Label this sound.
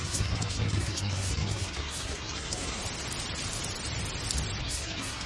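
rain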